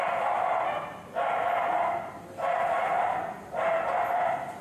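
A dog barking over and over, one bark a little more than once a second, each bark starting sharply and trailing off with an echo.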